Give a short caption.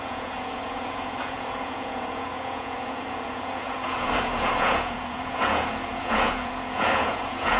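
Steady running hum of a moving rail vehicle.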